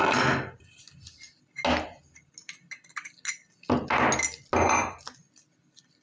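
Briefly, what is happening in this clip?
Metal parts of a meat grinder knocking and clinking as it is taken apart, with the cutting plate and auger pulled out and handled. There are about six sharp knocks, each ringing briefly.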